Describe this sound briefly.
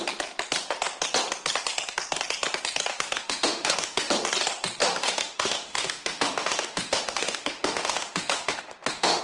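Tap dancing: the metal taps of tap shoes striking a hard floor in a fast, continuous stream of sharp clicks.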